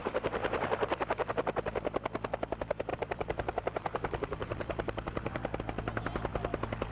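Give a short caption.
UH-1 utility helicopter running close by, the rapid beat of its two-bladed main rotor over a steady turbine whine, as it flies in low and sets down.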